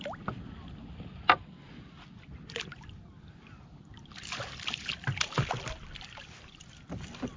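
Sea water sloshing against a kayak with wind rumbling on the microphone, broken by a few short knocks and a brief splashy rush a little past halfway.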